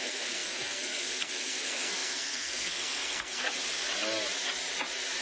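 Steady hiss of air rushing through the neck of a rubber balloon, cutting off suddenly at the end, with a brief squeaky tone about four seconds in.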